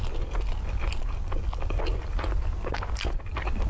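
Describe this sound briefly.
Close-miked mouth sounds of a person chewing a mouthful of steamed dumpling: many small clicks and smacks, close together, over a steady low rumble.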